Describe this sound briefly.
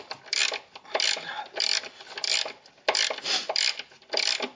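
Hand ratchet clicking in quick repeated strokes while tightening the upper mounting nuts of a car's rear shock absorber.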